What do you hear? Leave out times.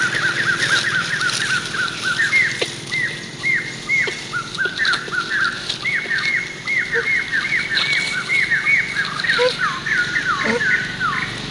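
Baby macaque crying.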